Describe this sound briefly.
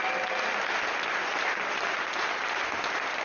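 Concert audience applauding, a dense clatter of many hands clapping with a few voices calling out over it. The applause slowly dies down.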